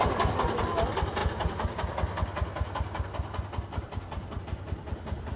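An engine running with a fast, even beat of low thuds, fading steadily as it goes.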